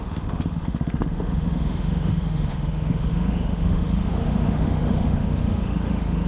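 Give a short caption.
Dirt bike engine running under way on a dirt trail, its pitch rising and falling with the throttle and gear changes. Wind rushes over the helmet-mounted microphone.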